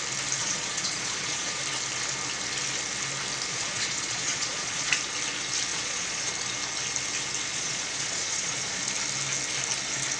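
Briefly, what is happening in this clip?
Water pouring steadily from a filter return hose into a tank, splashing and bubbling at the surface, over a steady low hum from the filter pump.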